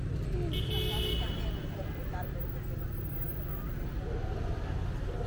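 Steady low rumble of riding a Onewheel over paving, with passers-by talking around it. About half a second in, a brief high-pitched tone cuts through.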